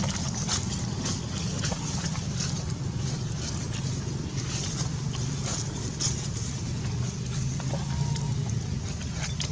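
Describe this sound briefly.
Steady low wind rumble on the microphone, with scattered short crackles and rustles of dry leaf litter.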